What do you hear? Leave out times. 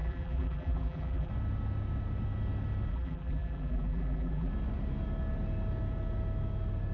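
Tour helicopter in flight, heard from inside the cabin: a loud, steady drone of rotor and engine with a deep low hum and a few thin, steady high whines over it.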